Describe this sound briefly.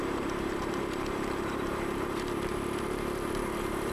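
Scooter's motor running at a steady speed under way, a constant hum over road noise.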